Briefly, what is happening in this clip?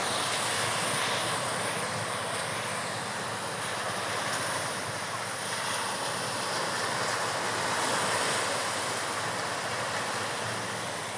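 Strong wind blowing across the microphone over surf breaking on a sand beach: a steady rushing noise.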